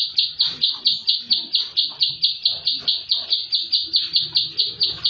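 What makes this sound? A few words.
prinia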